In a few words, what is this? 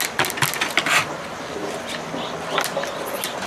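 clicks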